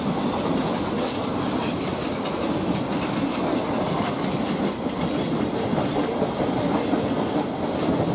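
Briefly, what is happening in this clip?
Onboard sound of an Indian Railways suburban EMU local train running along the track: steady rolling noise with wheels clattering over rail joints.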